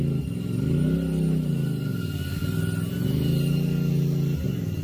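Off-road vehicle engine revving up and easing off twice, the pitch climbing and falling each time, with a thin steady whine above it.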